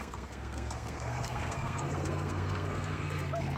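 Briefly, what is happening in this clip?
Horses' hooves clip-clopping on a paved road, a dense run of hoofbeats throughout.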